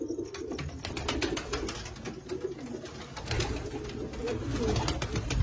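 Domestic pigeons cooing, a low wavering coo that runs on throughout. Scattered sharp clicks and rustles come through in the first half, and a low rumble joins from about halfway.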